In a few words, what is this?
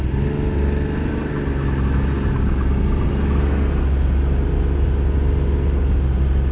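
snowmobile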